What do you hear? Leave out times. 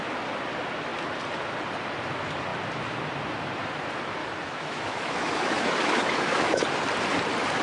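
Mountain stream running steadily over rocks, a continuous rushing.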